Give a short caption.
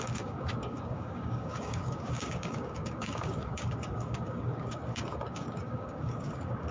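Scattered light clicks and taps of electrical wire and flexible conduit being handled, over a steady low hum.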